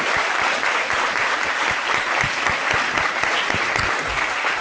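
Lecture-theatre audience applauding steadily, many hands clapping.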